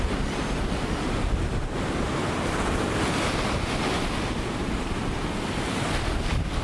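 Storm surf breaking and washing up a sandy beach, a steady rushing noise, with wind buffeting the microphone as a low rumble.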